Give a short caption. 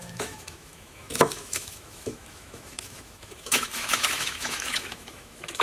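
Scattered light knocks and taps of a knife and vegetables handled on a wooden cutting board while young corn cobs are trimmed.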